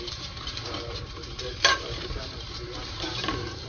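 A spoon stirring dandelion syrup (vegan dandelion honey) in a metal saucepan, with one sharp clink of the spoon against the pot about two seconds in.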